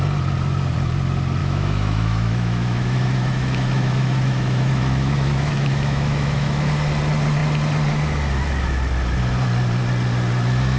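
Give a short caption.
Triumph Trident 660's inline three-cylinder engine running at low, fairly steady revs under way, its pitch shifting a few times with the throttle, with uneven low rumbling underneath.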